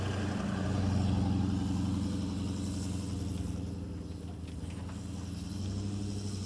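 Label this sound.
4WD engine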